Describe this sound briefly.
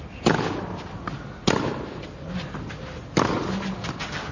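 Tennis racquets striking the ball in a baseline rally on clay.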